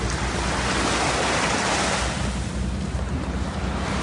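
Small waves breaking on a sandy shore, the wash swelling about two seconds in and easing off, with wind rumbling on the phone's microphone.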